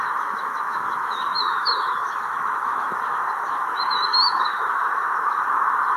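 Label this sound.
lark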